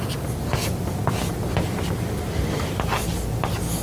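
Chalk writing on a blackboard: a series of about six sharp taps as the chalk strikes the board, with light scratching between them.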